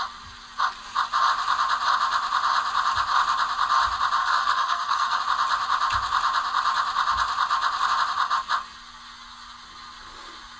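Sound decoder of a Bachmann HO-scale steam locomotive playing a steam effect: a few short puffs, then a continuous hiss with a fast flutter that cuts off abruptly near the end, while the locomotives stand still.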